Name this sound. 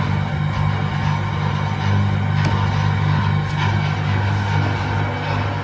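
blind motor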